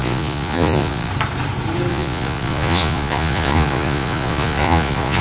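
Crane truck's engine running steadily, powering the Furukawa Unic UR-V340 crane, with several short knocks and scrapes scattered through, the loudest about a second in.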